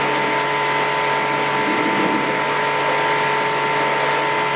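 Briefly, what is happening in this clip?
Pressure washer running steadily: a constant motor whine over the hiss of the high-pressure water jet spraying across the engine bay.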